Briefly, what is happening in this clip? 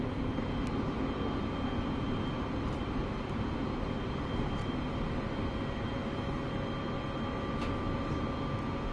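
Running sound heard inside a JR East 701 series electric train cruising at a steady speed: an even rumble of wheels on rail under a steady hum of several fixed tones that neither rise nor fall.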